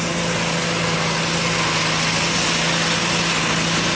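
5TG-80 paddy rice thresher running at a steady pitch while a bundle of rice stalks is fed into its drum. A rustling, hissing threshing noise grows louder about one and a half seconds in as the stalks are stripped.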